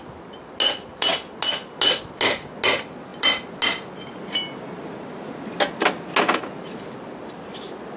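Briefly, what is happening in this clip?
Hammer and chisel chipping at a concrete paving slab.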